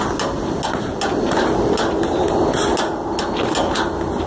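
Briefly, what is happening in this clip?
Boxing-gloved punches landing on a hanging 3-litre plastic water bottle used as a homemade punching target: sharp smacks, irregularly spaced and often in quick combinations.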